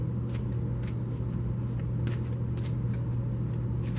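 Tarot cards being shuffled by hand: scattered light card clicks and flicks at irregular spacing, over a steady low hum.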